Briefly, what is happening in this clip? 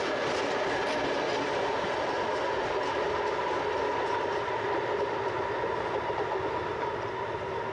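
Train rolling past on a grade, wheels clacking over the rails while the wheel flanges hold a steady squeal.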